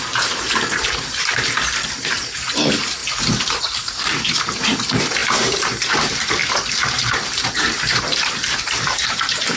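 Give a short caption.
A group of young pigs eating at a trough: a dense, steady run of chewing smacks and slurps, with a few grunts.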